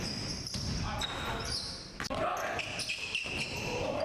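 Basketball game in a gym: the ball bouncing on the hardwood floor with several sharp knocks, and short high squeals typical of sneakers on the court.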